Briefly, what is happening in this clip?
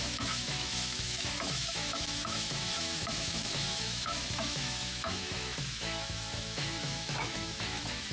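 Diced potato, sweet potato and freshly added garlic frying in oil in a skillet with a steady sizzle. A wooden spatula stirs them, scraping and clacking against the pan many times.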